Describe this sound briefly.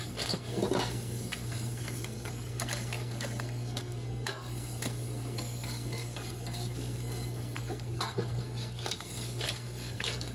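Food sizzling in a pan while it is stirred, with scattered clinks of metal utensils against the cookware over a steady low hum.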